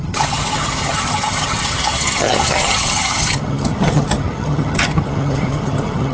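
Water running from an outdoor tap into a sink, with hands washing under it, for about three seconds before it cuts off. Then, inside the Toyota Land Cruiser 80 Series, a low steady rumble and a sharp knock or two.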